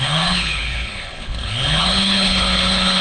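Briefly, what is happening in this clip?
Big Husqvarna chainsaw carving an upright log.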